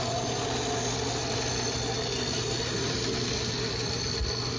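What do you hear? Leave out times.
Z-scale model train running on its track: the tiny motor of the Märklin BR 05 streamlined locomotive model whirring with a thin high-pitched whine over a faint hiss, slowly fading as the train moves away.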